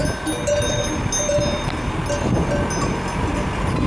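Bells worn by a grazing flock of sheep, clanking irregularly as the animals move: many small bells ring at different pitches, with one sharper clank about two seconds in, over a steady low rumble.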